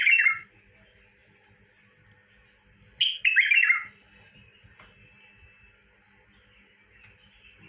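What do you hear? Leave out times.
Caged bulbul singing.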